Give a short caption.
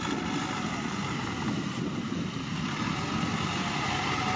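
Heavy diesel engines of a tipping dump truck and crawler bulldozers running steadily.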